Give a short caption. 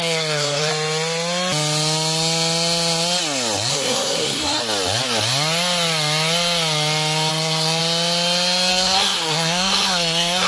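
Stihl MS 382 two-stroke chainsaw running at full throttle while ripping a log lengthwise, its engine note wavering up and down as the chain bites into the wood and frees again.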